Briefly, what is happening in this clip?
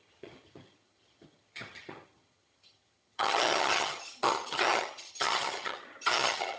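Dishes and cutlery clinking and clattering as a dishwasher is emptied and things are put away. Light scattered clinks come first.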